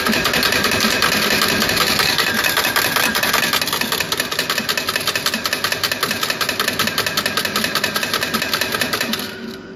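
Video slot machine tallying a €100 win: rapid, even ticking while the win meter counts down to zero, stopping suddenly near the end.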